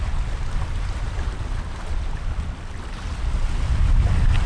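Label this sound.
wind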